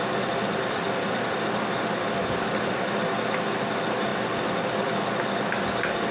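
Steady hum of a room air conditioner and fan running, with a few faint light clicks near the end.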